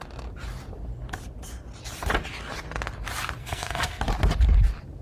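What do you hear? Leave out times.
Pages of a hardcover picture book rustling and flapping as they are turned.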